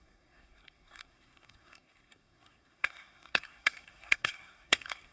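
Sharp knocks and clicks in a walking rhythm, about two a second with some in quick pairs, starting about two and a half seconds in: footsteps jolting a worn camera and its mount.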